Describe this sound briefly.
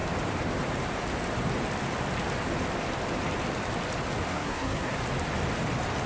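Steady rain falling.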